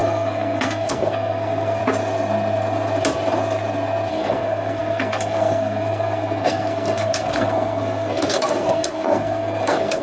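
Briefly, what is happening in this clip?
Twin-shaft shredder running with a steady motor hum while its steel cutter discs crack and snap plastic toothbrushes apart in sharp, irregular cracks.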